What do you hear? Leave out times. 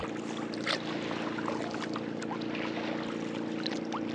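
Kayak paddling on lake water: the paddle dipping, splashing and dripping again and again.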